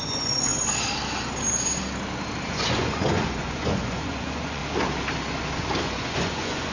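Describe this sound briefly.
Garbage truck working the curbside bins.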